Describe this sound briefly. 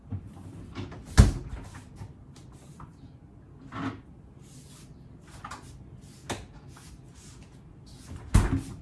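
Kitchen handling sounds: a refrigerator drawer opened and shut and things set down on the counter, heard as scattered sharp knocks and clicks over a low room background.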